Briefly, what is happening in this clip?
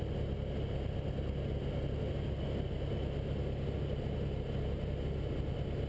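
Helicopter engine and main rotor running steadily in flight, a loud, even drone heard from inside the cabin.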